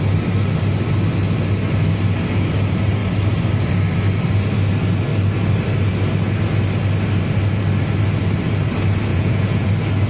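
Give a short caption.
Tour helicopter heard from inside the cabin in flight: rotor and turbine running steadily, a loud constant low hum under an even wash of noise.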